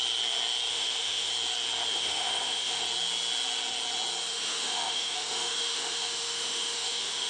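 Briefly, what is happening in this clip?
Festool Rotex sander running steadily with a high whine, doing the finish sanding of a striped mahogany cutting board.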